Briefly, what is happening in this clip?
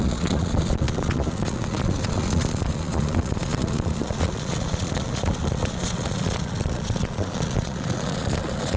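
Shielded metal arc (stick) welding on steel pipe: the arc crackling and sizzling steadily, with uneven pops. Under it runs the steady hum of an engine, the engine-driven welder on the welding rig.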